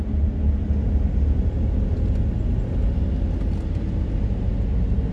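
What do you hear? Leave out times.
Vintage tractor engines running in a steady low rumble as the tractors pass in procession.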